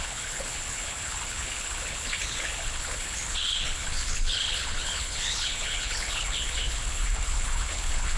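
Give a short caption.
Tropical forest ambience.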